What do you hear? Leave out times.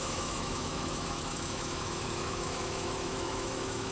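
Motor-driven vermicelli-making machinery running: a steady mechanical hum with a constant drone.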